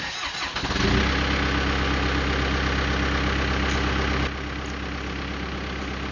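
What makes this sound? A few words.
backhoe engine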